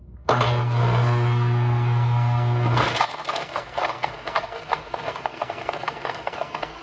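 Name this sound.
blender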